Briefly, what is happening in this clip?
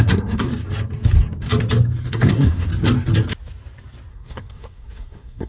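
Close handling noise.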